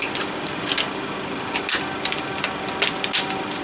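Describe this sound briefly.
Small metal lock parts clicking and tapping against each other as they are handled and fitted by hand, a lock cylinder going into a steel padlock body. The clicks are sharp and irregular, sometimes in quick clusters.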